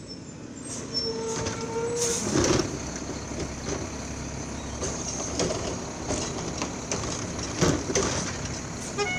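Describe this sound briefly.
Garbage truck working close by.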